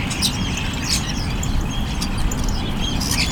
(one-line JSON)
{"title": "Crewe St, Seahouses, UK - Flocking starlings ...", "date": "2018-11-04 07:10:00", "description": "Flocking starlings ... lots of mimicry ... clicks ... squeaks ... creaks ... whistles ... bird calls from herring gull ... lesser black-backed gull ... lavaliers clipped to a sandwich box ... background noise ... some wind blast ...", "latitude": "55.58", "longitude": "-1.65", "timezone": "Europe/London"}